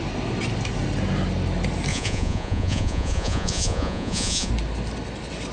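Trading cards being picked up off a cloth playmat and handled: faint, scattered swishes and light clicks of card against card and mat, the longest swish about four and a half seconds in.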